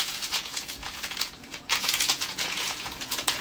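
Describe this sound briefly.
Plastic Milo sachets crinkling and crackling as they are torn open and squeezed to empty the chocolate-malt powder into a bowl, an irregular run of sharp rustles.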